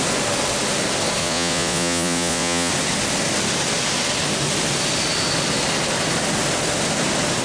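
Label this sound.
factory machinery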